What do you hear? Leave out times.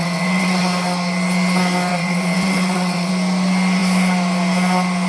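Handheld electric orbital sander running against the metal top of a ship's lamp, sanding it down. Its motor gives a steady hum, with a whine that slides down in pitch again and again as the pad works the metal.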